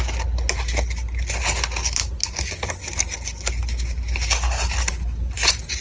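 Cardstock petals rustling and crinkling faintly as they are pinched and rolled around a wooden dowel rod, with scattered small crackles of the paper.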